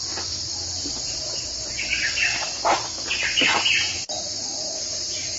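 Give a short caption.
Steady high drone of forest insects such as crickets.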